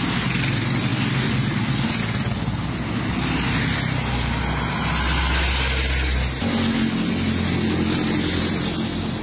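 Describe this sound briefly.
A convoy of vehicles drives past: motorcycles, a bus and pickup trucks, their engines running steadily.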